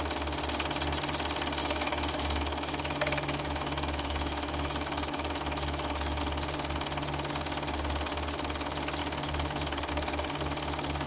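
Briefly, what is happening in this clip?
Super-8 film projector running, a steady mechanical whir of its motor and film transport.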